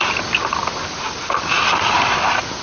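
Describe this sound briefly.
Bucket being handled while bailing water out by hand: scattered knocks and scrapes with a few short rushing, splashy patches.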